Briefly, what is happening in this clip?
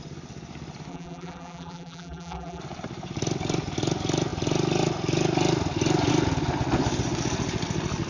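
A 110cc Loncin mini quad's single-cylinder four-stroke engine with an aftermarket TAVI exhaust, revving as the quad rides off. It fades to a distant engine with short bursts of throttle.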